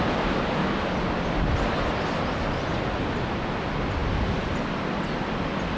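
Steady rush of sea surf and wind, with gusts buffeting the microphone in low thumps.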